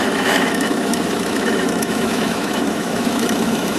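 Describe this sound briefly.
Drill press boring a pivot hole into a thick wooden leg-vise chop.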